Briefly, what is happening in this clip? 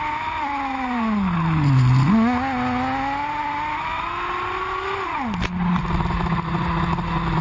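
Two-stroke nitro glow engine of an XTM X-Terminator2 RC buggy, heard close up from a camera on the chassis.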